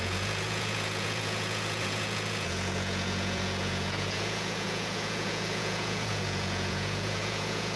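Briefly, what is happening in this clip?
Backhoe loader's diesel engine running steadily, its note shifting now and then, with a few short knocks and clatters of debris as it demolishes brick houses.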